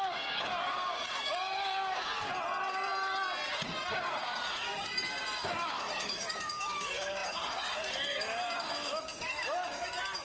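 Crowd of spectators shouting and cheering, many voices overlapping, with a thump about three and a half seconds in and another about five and a half seconds in.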